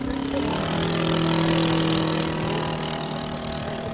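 O.S. FT-160 four-stroke boxer-twin glow engine of a giant-scale Klemm L-25 D RC model plane in flight. It passes overhead: the engine note drops in pitch about half a second in, is loudest for the next two seconds, then eases as the plane flies away.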